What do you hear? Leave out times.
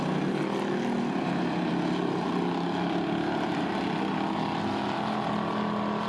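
Several strictly stock dirt-track stock cars racing together: a steady, loud blend of engines whose pitch rises and falls as the cars get on and off the throttle through the turns.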